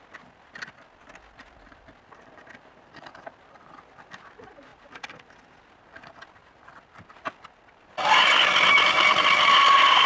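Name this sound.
bandsaw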